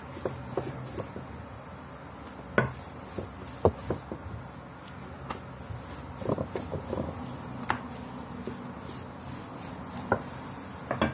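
A long thin wooden rolling pin (oklava) rolling out thin börek dough on a floured silicone mat, a soft rubbing with scattered sharp wooden knocks and taps spread through it.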